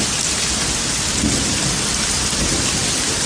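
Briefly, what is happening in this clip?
Steady rain of a light thunderstorm.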